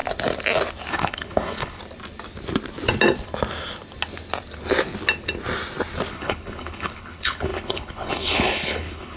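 A person chewing and biting into crispy fried pork chop, close up: irregular crackly crunches and wet chewing, with one sharp loud crunch about three seconds in.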